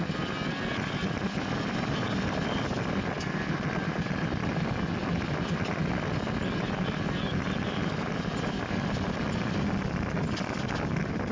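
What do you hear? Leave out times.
Fiat Cinquecento rally car's engine running hard through a stage, heard from inside the cabin, its pitch rising and falling as the driver accelerates, lifts and changes gear, over continuous road and cabin noise.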